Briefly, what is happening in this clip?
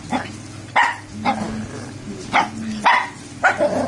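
A Shih Tzu barking in play: about a dozen short, sharp barks at uneven intervals.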